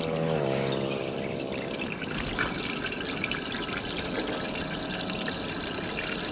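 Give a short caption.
Water pouring steadily down through a storm drain grate as leaves blocking it are cleared by hand.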